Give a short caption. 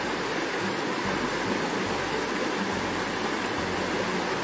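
River water rushing over rocks, a steady wash of noise.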